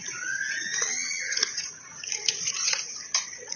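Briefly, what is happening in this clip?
Supermarket background noise.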